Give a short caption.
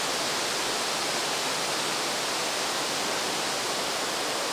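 Steady, even hiss of quiet outdoor ambience, with no pecking, drumming or calls standing out.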